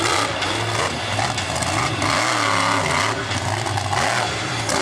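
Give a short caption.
Monster truck engine revving hard, its pitch rising and falling again and again as the truck drives over crushed cars on a dirt track.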